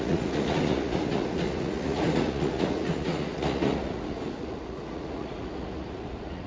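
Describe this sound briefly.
New York City subway train running through a tunnel: a steady rumble of wheels on rail with clickety-clack from the rail joints.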